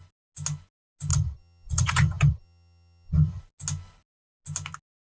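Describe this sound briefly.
Computer mouse and keyboard clicking.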